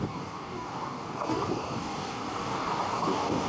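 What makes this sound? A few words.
diesel railcar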